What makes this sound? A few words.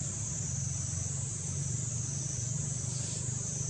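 engine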